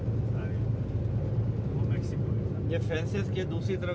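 Steady road and engine drone heard inside the cabin of a vehicle moving at highway speed. A voice talks over it in the last second.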